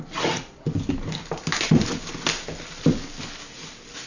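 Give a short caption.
Plastic shrink-wrap crinkling and tearing as it is stripped off a trading card hobby box, with several sharp knocks as the box is handled on the table.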